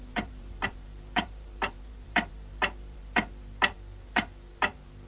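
Steady ticking, about two even ticks a second, over a faint steady hum.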